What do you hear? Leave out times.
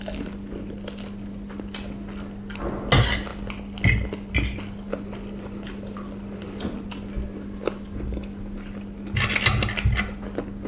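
Metal forks and spoons clinking and scraping on plates, in irregular clinks with a few louder knocks. A steady low hum runs underneath.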